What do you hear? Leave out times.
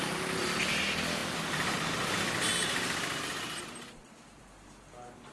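Steady city road traffic noise from passing vehicles.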